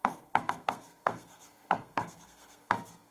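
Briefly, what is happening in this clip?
Pen writing on an interactive smartboard screen.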